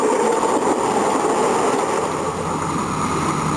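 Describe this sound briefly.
Miniature live-steam locomotives running on a ground-level track, a steady mechanical running sound with no clear beat.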